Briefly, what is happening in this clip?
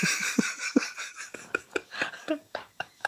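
Two men laughing hard in breathless, wheezing fits, with short gasps and coughing breaths between.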